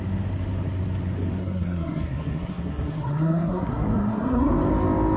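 Motorboat engine running at speed as the boat approaches, rising in pitch and getting louder from about three seconds in.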